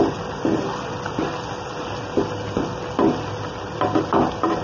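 Wooden spatula stirring and scraping thick prawn masala around a non-stick frying pan in irregular short strokes, the strongest about four seconds in, over a faint steady sizzle.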